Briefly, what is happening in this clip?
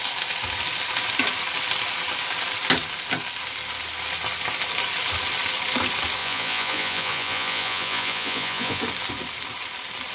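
Sliced flat beans sizzling steadily in mustard oil in a small karahi, stirred with a metal spatula that scrapes and clicks against the pan now and then.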